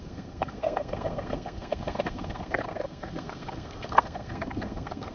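Hands cleaning grasshoppers: scattered small crinkles, clicks and scratches as the insects are pulled apart and the plastic bag is handled, with one sharp click about three and a half seconds in, over a low steady rumble.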